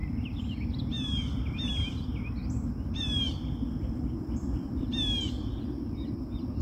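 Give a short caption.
Small birds calling: short, falling chirps in quick bunches.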